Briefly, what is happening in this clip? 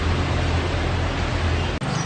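Steady low hum with a rushing noise inside a moving gondola cable-car cabin.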